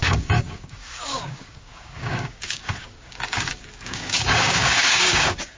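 Knocks and rubbing as a plastic laundry basket of clothes is handled and loaded into the back of a truck, with a long scraping rustle about four seconds in and a shorter one near the end.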